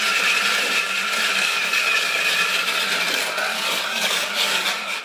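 Countertop blender running steadily, crushing ice into shaved ice for snow cones, with a scraping rattle. It winds down and stops near the end.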